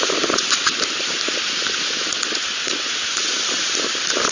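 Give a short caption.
Sharp, irregular clicks and light knocks of small split sticks of wood being handled and set down, over a steady hiss.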